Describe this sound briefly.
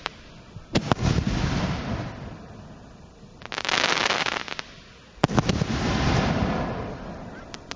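Aerial firework shells bursting close overhead.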